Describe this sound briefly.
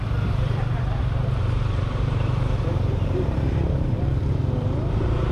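Motorbike engine running steadily while riding, a constant low drone with road noise.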